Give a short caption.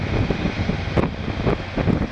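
Motorcycle engine running at low riding speed, a steady drone with many irregular knocks and thumps over it.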